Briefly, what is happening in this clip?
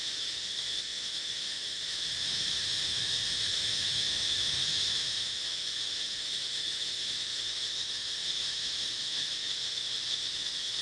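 A steady, high-pitched chorus of insects droning without a break.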